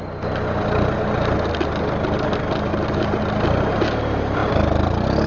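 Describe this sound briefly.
John Deere 5820 tractor's diesel engine running under way, its pitch dropping and climbing again several times, with a thin high whine above it.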